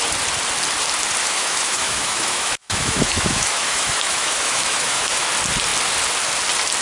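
Steady rain falling, a dense, even hiss, broken by two brief dropouts about two and a half seconds in and near the end.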